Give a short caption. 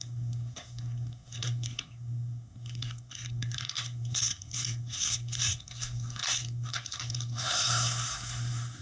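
Plastic friction-powered toy fire truck being pushed by hand.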